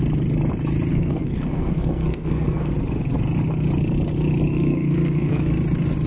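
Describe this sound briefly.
Car engine running steadily with road noise as it drives along a rough dirt track.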